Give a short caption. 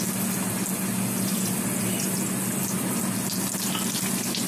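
Tap water running from a gooseneck faucet into a sink, splashing as a newborn's hair is rinsed under the stream, with scattered small splashes and drips. A faint low steady hum sits underneath.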